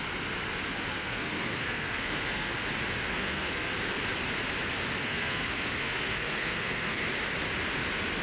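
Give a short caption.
Waterfall rushing steadily, water pouring over rocks.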